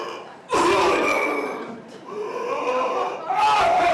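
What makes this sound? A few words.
human voice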